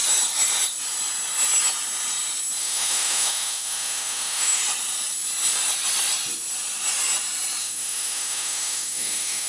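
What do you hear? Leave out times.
CNC plasma cutting torch cutting steel plate: a steady, hard hiss with constant crackling, over a thin high steady tone.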